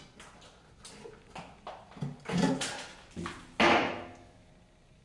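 Metal tools and parts being handled: a string of clinks and knocks, with one loud clank about three and a half seconds in that rings briefly before fading.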